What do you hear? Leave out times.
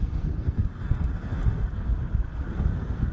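Heavy wind buffeting the microphone at downhill longboard speed, over the rolling roar of urethane wheels on asphalt.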